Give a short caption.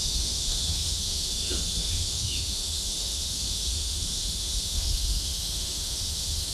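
Steady, high-pitched chorus of summer insects, with a low rumble of wind or handling underneath.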